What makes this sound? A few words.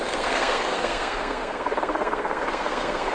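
sea waves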